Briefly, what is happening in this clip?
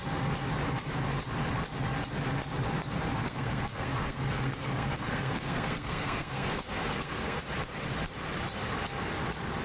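Diesel-electric locomotive (KAI CC 201) running close by: a steady engine hum with a fast, even knocking clatter and a thin steady whine over it.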